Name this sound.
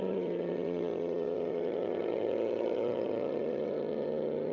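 warning siren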